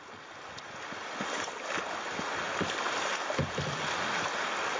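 River water rushing over a shallow, rocky riffle and splashing around a kayak's bow, steady throughout, with a few short low bumps.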